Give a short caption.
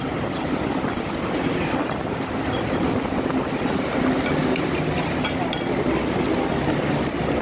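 Steady, dense roar of heavy road traffic, with a few faint clinks of kitchen utensils over it.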